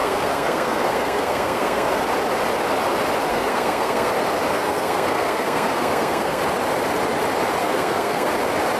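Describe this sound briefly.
Steady rush of fast river water running over rocks, even and unbroken.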